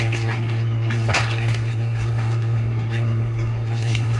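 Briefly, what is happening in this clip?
Water splashing and dripping off a freshly brazed copper and brass refrigerant pipe joint as it is doused to cool, heard as scattered drips and small splashes over a steady low machinery hum.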